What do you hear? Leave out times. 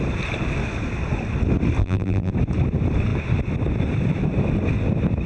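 Wind buffeting the microphone aboard a sailboat under way, gusting up and down, over the wash of the sea.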